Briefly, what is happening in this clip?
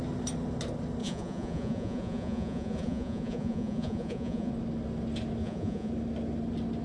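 Tow truck's engine running steadily, a constant drone over a low rumble.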